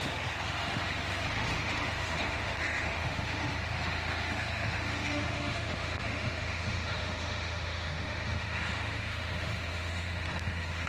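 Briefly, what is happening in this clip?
Tractor engine running steadily with a low drone while it drives a boom sprayer over a cotton field.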